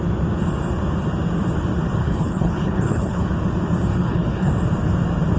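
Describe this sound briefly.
Steady low background rumble.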